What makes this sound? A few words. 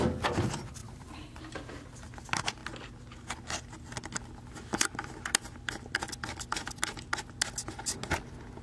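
coins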